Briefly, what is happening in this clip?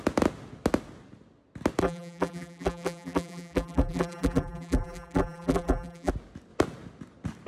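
Aerial fireworks display: a rapid, continuous string of bangs and crackles from shells bursting overhead.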